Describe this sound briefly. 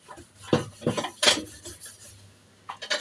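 Steel kitchen pots and containers knocking and clinking as they are moved and handled on a counter.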